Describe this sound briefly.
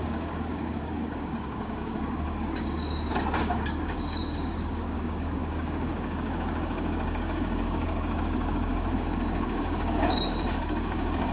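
Autocar ACX front-loader garbage truck's engine running at low speed as the truck creeps forward, with several short hisses of air from the brakes.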